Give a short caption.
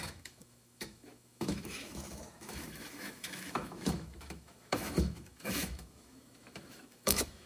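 Irregular knocks, clunks and shuffling of a large flat-screen TV's sheet-metal chassis and backlight tray being handled and laid down.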